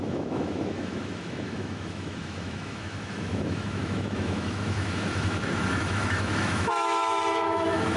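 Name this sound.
freight train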